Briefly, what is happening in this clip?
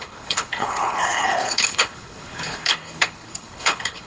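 Irregular small metal clicks and taps of a wrench working a breather vent fitting into a semi truck's rear differential housing, with a few short soft rustles in between.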